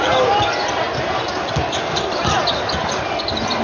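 A basketball bouncing on a hardwood court: several separate dribble thumps over the murmur of background voices in a large arena.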